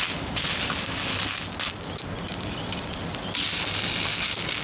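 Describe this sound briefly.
Red onion slices sizzling on a hot, oiled flat-top griddle, with sharp clicks of metal tongs against the plate as slices are laid down.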